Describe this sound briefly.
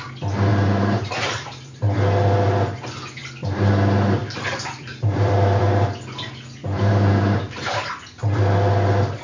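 Toshiba Star Crystal Drum 5K washing machine in its wash cycle.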